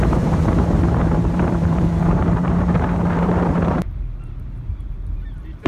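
Boat engine running steadily under heavy wind noise on the microphone while the boat is underway. It stops abruptly about three and a half seconds in, leaving a quieter background, and a single firework bang sounds about five and a half seconds in.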